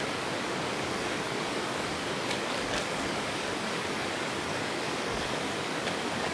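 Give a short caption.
Steady, even hiss of outdoor background noise, with a few faint, short clicks and ticks scattered through.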